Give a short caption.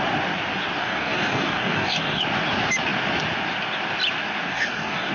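Outdoor ambience: a steady hiss with short, high bird chirps scattered throughout.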